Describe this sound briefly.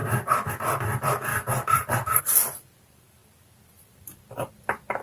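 Small plastic model parts being handled on a workbench: scattered clicks and taps.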